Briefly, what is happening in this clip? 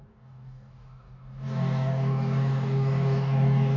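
A deep steam whistle blowing, most likely from a riverboat.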